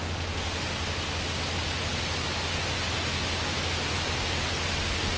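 Breeze rushing steadily through leafy branches, an even hiss that stays level throughout.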